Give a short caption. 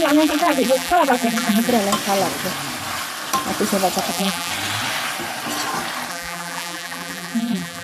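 Chicken pieces frying and sizzling in a karahi, stirred with a metal spoon that scrapes and clicks against the pan. A voice talks over it on and off for the first two-thirds.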